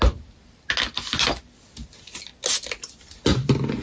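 Plastic Distress Oxide ink pad tapped twice on a clear acrylic stamping block, then rubbing and handling noises as the ink is worked on, and a sharp knock about three and a half seconds in.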